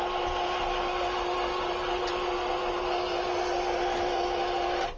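Somfy electric motor of a motorised aluminium windscreen blind humming steadily as the blind lowers, then stopping suddenly about five seconds in as the blind reaches the end of its travel.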